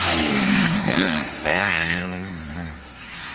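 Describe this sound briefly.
Motocross bikes revving hard and riding past, the engine pitch climbing and falling again and again with throttle and gear changes.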